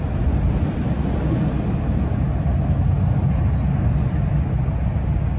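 Steady low outdoor rumble, even throughout, with no distinct knocks or calls standing out.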